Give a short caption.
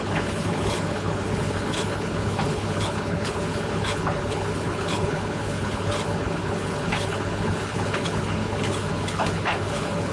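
Philips D180 tumble dryer running: a steady motor hum as the drum turns the laundry.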